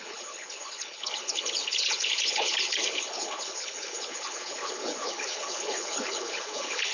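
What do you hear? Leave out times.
Field ambience.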